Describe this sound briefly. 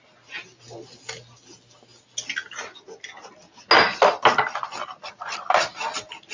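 Sharp taps and clinks of eggs and a metal utensil against a stainless steel mixing bowl as eggs are cracked and handled. A few scattered taps come first.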